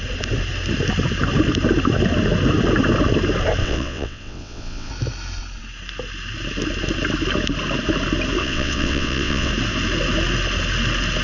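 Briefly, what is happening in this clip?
Muffled underwater noise of a working diver: air bubbling and rushing past the camera over a constant low hum.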